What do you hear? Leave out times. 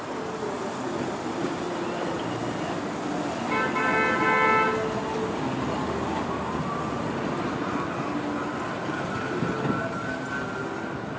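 Bombardier R62A subway train pulling out along the elevated steel structure, its wheels rumbling steadily on the rails, with a faint rising whine as it gathers speed.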